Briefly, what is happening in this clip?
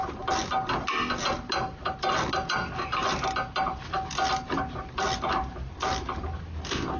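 Hand socket ratchet clicking in short runs of quick clicks as it is swung back and forth, loosening the lower nut of a sway bar end link.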